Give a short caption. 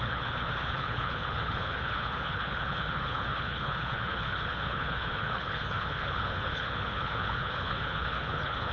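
Steady rushing outdoor noise picked up by the nest camera's microphone.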